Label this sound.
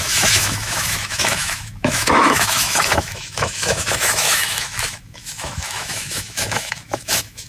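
paper rustling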